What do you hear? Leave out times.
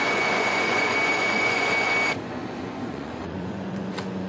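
MAN truck driving slowly through deep loose gravel: a loud, steady mechanical noise with a high steady whine.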